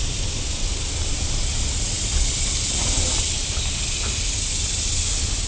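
A steady high hiss over a low rumble, with a few faint ticks near the middle.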